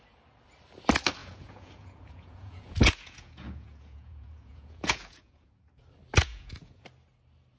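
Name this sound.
wood impacts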